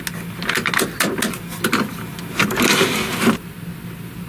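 Plastic clicks and clatter of a cassette being pushed into a Hearoid toy robot's built-in tape deck and the deck door closed: a quick run of sharp clicks with a brief scraping rustle about three seconds in.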